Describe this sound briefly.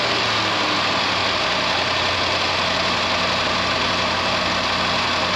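Supercharged 5.0 V8 of a Range Rover Sport, just fitted with new spark plugs, firing up suddenly.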